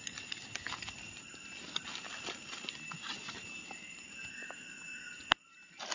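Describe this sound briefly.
Light rustling with scattered snaps and clicks, as of someone moving and picking through forest leaf litter.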